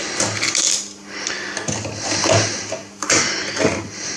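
Hands working a metal power-supply regulator module loose: scattered clicks, taps and scrapes of metal parts being handled, the sharpest about three and a half seconds in.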